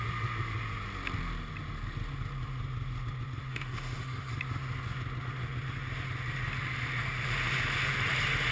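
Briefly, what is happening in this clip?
Snowmobile engine running while riding, heard from the rider's seat.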